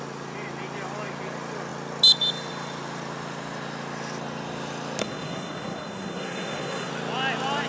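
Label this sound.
whistle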